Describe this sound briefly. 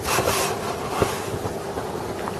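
A cat licking a kitten's fur: soft scattered clicks and rasps.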